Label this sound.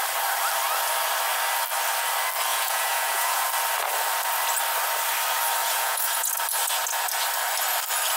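spray can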